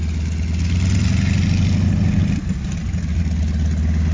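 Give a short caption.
Light tow plane's piston engine and propeller running with a steady low drone.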